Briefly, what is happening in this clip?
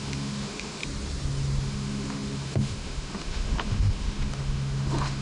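Hooked carp being played on a fixed-spool reel: a low whirring in spells as the reel is wound, with splashing and a few sharp knocks.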